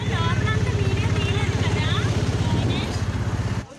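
Motorcycle engine running steadily with a pulsing beat while riding along a road, with voices talking over it. It cuts off abruptly just before the end.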